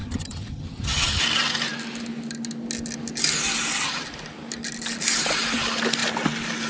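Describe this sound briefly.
Spinning reel being cranked to retrieve a lure, its gears and rotor whirring with a steady low hum and scratchy mechanical rattling.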